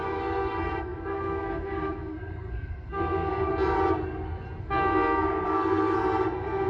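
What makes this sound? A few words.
train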